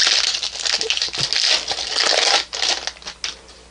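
Foil Pokémon booster pack wrapper crinkling as it is torn open, a run of rustles that dies away about three seconds in.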